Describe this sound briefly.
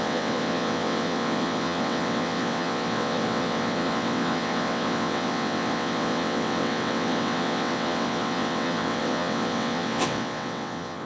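Metal lathe running steadily, turning 6 mm aluminium round stock: a continuous mechanical hum with a constant low tone.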